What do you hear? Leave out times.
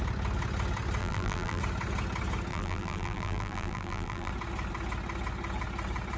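Ford 3.3-litre three-cylinder diesel engine of a 1985 Ford 555A backhoe idling steadily, with an even, rapid beat of firing strokes.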